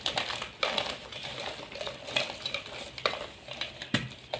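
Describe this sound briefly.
Blocks of dyed gym chalk crushed and crumbled by hand: irregular dry crunching and crackling, with sharp clicks as chunks knock against the plate.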